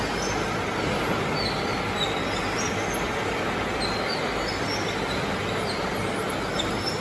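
Electrode drying line's chain conveyor machinery running: a steady mechanical rumble and rattle with short high squeaks scattered through it.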